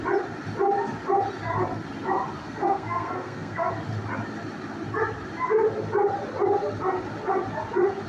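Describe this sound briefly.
Dogs barking in a shelter kennel, short barks coming one after another throughout, over a steady low hum.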